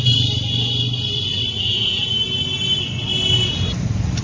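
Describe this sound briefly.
Road traffic: vehicle engines rumbling.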